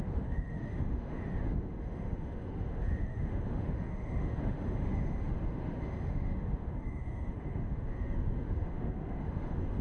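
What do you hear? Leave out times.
Arduvario ESP32 variometer sounding its lift signal: a string of short high beeps whose pitch shifts slightly up and down, meaning the paraglider is climbing faster than the +0.15 m/s beep threshold. Heavy wind rumble on the microphone from the airflow in flight is the loudest sound under the beeps.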